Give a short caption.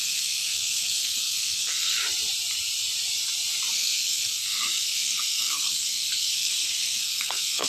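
Steady high-pitched hiss of liquid forced under pressure through a hose-fed double-nozzle spray gun, spraying fine mist onto grapevine foliage.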